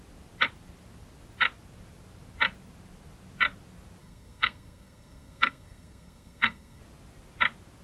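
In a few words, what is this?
clock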